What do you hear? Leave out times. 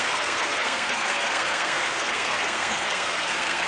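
Steady hiss of falling rain.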